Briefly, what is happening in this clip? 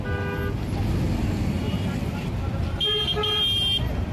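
Busy city street traffic: a steady rumble of engines and tyres.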